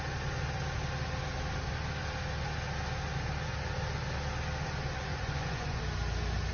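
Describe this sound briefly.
Claas Lexion combine harvester running steadily while it unloads maize through its spout into the trailer beside it, with the drone of its diesel and the tractor's engine mixed together.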